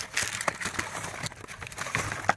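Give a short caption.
Cardboard box being handled: scraping and rustling as a hand rummages inside it and moves its flaps, with many irregular small clicks and knocks.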